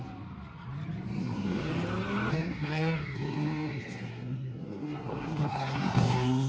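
A car engine revving hard in long rising and falling sweeps as the car spins donuts on a dirt lot, with tyres skidding.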